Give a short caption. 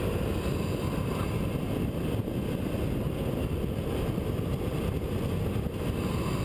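Chevrolet Cobalt SS's turbocharged 2.0 L LNF Ecotec four-cylinder driving at speed, heard from the front bumper's fog-light opening: intake and turbo noise under a steady, dense low rumble of wind and road.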